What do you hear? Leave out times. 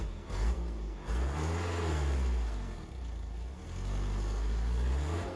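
Light diesel truck engine revving hard under load on a steep climb, its pitch rising and falling.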